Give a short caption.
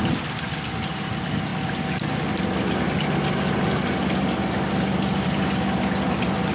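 Water pouring and trickling onto a small wooden water wheel, a steady even hiss.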